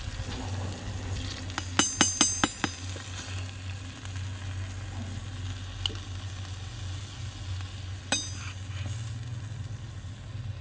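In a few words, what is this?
frying food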